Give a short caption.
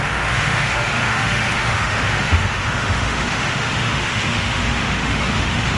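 Model trains running on the layout's track: a steady running noise of wheels on the rails and the motors.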